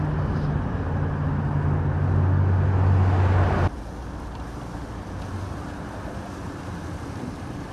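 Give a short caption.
Steady traffic rumble.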